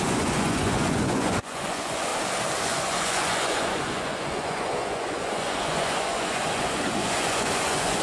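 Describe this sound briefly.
Sea surf breaking and washing against a rocky shore, with wind buffeting the microphone as a heavy low rumble.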